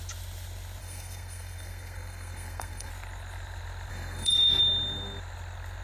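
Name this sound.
bell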